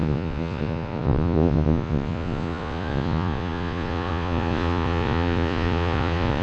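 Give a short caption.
Twin-engine jet airliner on final approach passing close by.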